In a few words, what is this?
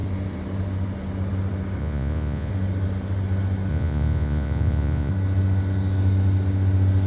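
blower fan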